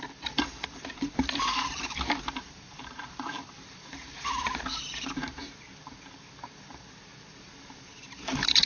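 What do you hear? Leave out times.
Owlets scrabbling about inside a wooden nest box: irregular bursts of scratching and rustling as claws and downy feathers move over wood and nest litter.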